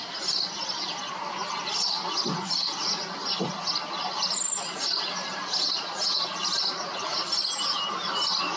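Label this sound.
bird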